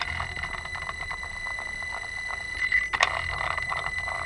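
Turbo test bench's buzzer sounding one steady high tone over a rough pulsing buzz, with a brief dip and a click about three seconds in. It signals that the automatic calibration of the Holset HE500VG actuator is complete.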